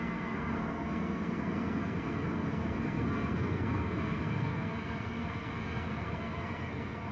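Container train's flat wagons rolling past on the rails, a steady rumble of wheels on track that begins to die away as the last wagon goes by near the end.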